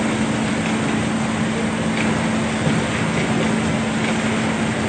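A heavy engine running steadily with a constant low hum, from the machinery lifting the truck.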